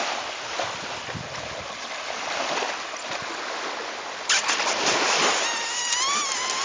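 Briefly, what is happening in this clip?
Small ocean waves washing onto a sandy beach.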